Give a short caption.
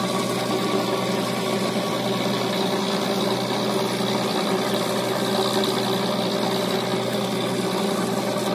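River ferry's engine running at a steady drone throughout.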